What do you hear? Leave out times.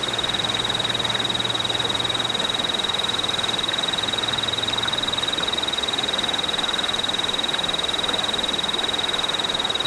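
Night insect chorus: a steady, unbroken high-pitched trill over a soft even hiss.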